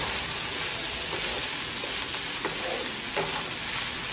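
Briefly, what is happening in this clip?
Fried rice sizzling in a nonstick frying pan while a wooden spatula stirs and tosses it, with frequent light, irregular knocks of the spatula against the pan.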